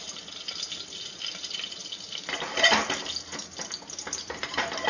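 Whole spices (cinnamon, cloves and cardamom) sizzling in hot oil in an aluminium pressure cooker: the tempering stage of a curry. Two louder, brief noisy bursts come about two and a half seconds in and near the end.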